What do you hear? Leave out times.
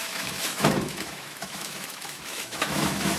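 Plastic wrapping crinkling and rustling as a printer is pulled out of its bag in a cardboard box.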